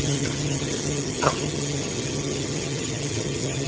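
Chilli paste and aromatics sizzling steadily in a wok, over a low hum, with one light knock about one and a half seconds in.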